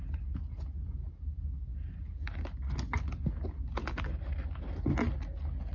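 Handling noise from a new sneaker being turned over in the hands: light rustling and crinkling with scattered taps and clicks, the sharpest about four and a half seconds in.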